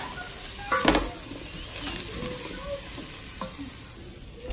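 Wooden spoon stirring diced vegetables and peas in a stainless steel pot, over a light sizzle from a butter-and-flour roux cooking on low heat. A louder knock of the spoon against the pot comes about a second in, and a smaller one later.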